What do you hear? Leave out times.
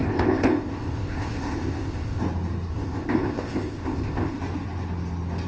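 Liebherr 954 excavator's diesel engine running steadily under load, with scattered clanks and knocks of concrete and debris.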